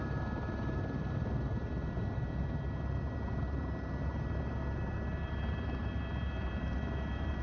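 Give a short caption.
Helicopter running with its rotor turning and turbine whining, heard from on board.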